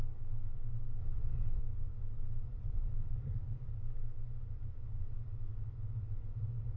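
Car driving at a steady speed, heard from inside the cabin: a steady low road and engine rumble with a light hiss of tyre and wind noise over it.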